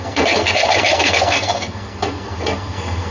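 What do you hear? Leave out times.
Steel spatula scraping and stirring dry shredded chicken around an aluminium kadai: repeated rasping strokes of metal on metal.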